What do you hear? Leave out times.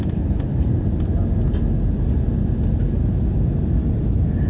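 Steady low roar of airflow and the GE CF34 turbofan engines, heard inside the cabin of an Embraer 190 airliner on descent, with a few faint ticks.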